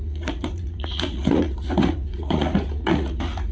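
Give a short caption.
Scattered light clicks, knocks and rustles of hands handling a plastic toy remote-control car and cardboard toy packaging.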